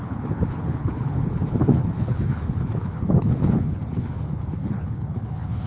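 Hoofbeats of a ridden horse on grass turf: dull low thuds in the rhythm of its gait, loudest about two and three and a half seconds in.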